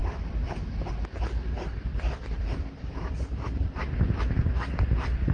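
Close scuffing and rubbing from a dog holding a rubber-soled shoe in its mouth up against the phone, over a low rumble, with scattered clicks and taps that grow busier in the second half.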